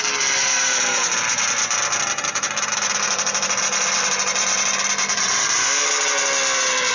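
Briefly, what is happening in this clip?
Vintage two-stroke snowmobile engines running loudly, revved up and let back down several times.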